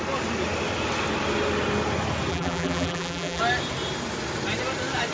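Roadside traffic noise: a steady low engine rumble from passing vehicles, with voices talking in the background.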